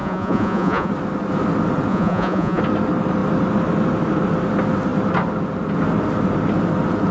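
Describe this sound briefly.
JCB backhoe loader's engine running steadily under load as the backhoe bucket digs and drags brush, roots and fallen trunks.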